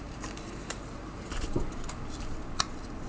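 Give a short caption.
Scattered light clicks, taps and rustles of trading cards and rigid plastic top loaders being handled at close range, irregular and quiet.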